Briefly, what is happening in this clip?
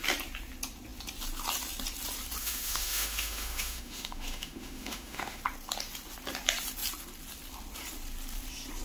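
Chewing and biting into a crisp egg-filled pancake (jidan guanbing), with many small crunchy clicks, and the plastic bag around it crinkling now and then.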